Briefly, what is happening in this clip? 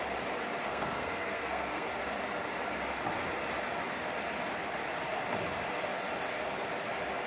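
Spindleless veneer peeling lathe running, its motors and knife peeling a log into a continuous sheet of veneer.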